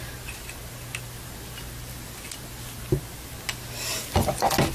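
A silicone spatula scraping thick soap batter off a stick blender head and tapping against plastic beakers: a few faint scattered clicks, then a quick cluster of sharper knocks near the end, over a low steady hum.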